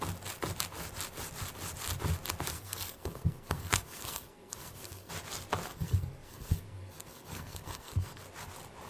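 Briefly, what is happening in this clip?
Very long fingernails scratching and rubbing through hair on a scalp.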